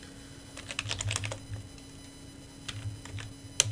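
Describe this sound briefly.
Typing on a computer keyboard: a quick run of keystrokes, a pause, a few more.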